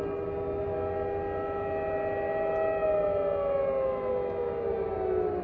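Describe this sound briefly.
Outdoor warning siren sounding during a test.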